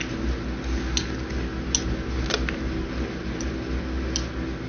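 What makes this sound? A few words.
clicks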